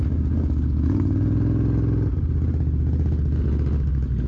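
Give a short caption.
ATV engine running and revving in a mud hole, its pitch rising and falling in repeated bursts of throttle.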